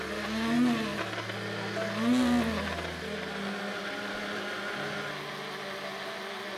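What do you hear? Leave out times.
Small DC motor of a homemade soda-can mini blender whirring as it blends a drink in its jar. It gives a few short bursts that rise and fall in pitch.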